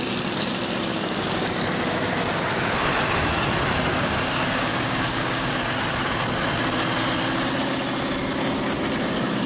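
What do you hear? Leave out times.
Hot-rod V8 engines running at cruising speed alongside the camera car, over road and wind noise. First comes a red 1930s coupe with an exposed V8.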